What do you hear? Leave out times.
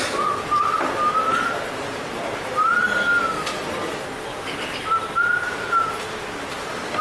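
A high whistle in four slow phrases: the first and last rise.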